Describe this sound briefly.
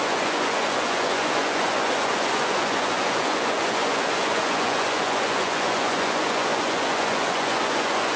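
Mountain creek rushing over boulders in white-water rapids: a steady, loud hiss of running water with no change.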